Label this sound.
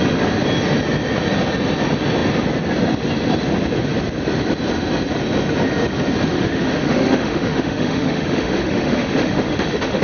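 freight train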